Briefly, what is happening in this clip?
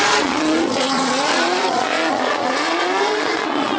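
Two drift cars, one a Nissan 350Z, sliding sideways in tandem, their engine notes repeatedly rising and falling as the drivers work the throttle, with tires screeching.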